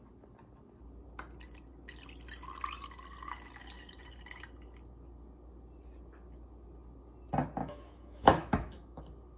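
Chicken broth trickling and dripping through a funnel into a small drinking glass for a couple of seconds, followed about two-thirds of the way through by a few sharp knocks, the loudest sounds here.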